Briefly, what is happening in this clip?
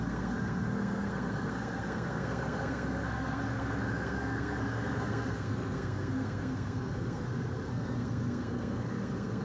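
Skoda 706RT six-cylinder diesel of a 1977 Jelcz 272MEX city bus running under way, heard from inside the passenger cabin, its note rising and falling with road speed.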